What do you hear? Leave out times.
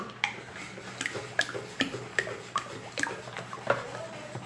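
Long plastic spoon stirring thickened homemade liquid detergent in a plastic basin: liquid sloshing, with irregular knocks of the spoon against the basin.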